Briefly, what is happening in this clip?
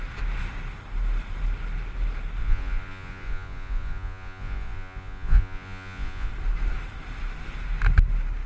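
Honda DN-01's V-twin motorcycle riding along under way, heard with heavy low wind rumble on the camera. A higher whine comes in and holds as speed picks up.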